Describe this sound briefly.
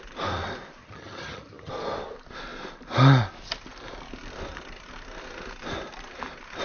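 Mountain bike rolling along a dirt singletrack: tyres on the dirt and a steady rattle of the bike's chain and frame, with many small clicks and knocks over roots and stones.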